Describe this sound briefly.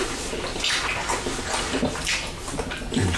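People eating: wet chewing and mouth sounds with irregular small clicks of forks on plates.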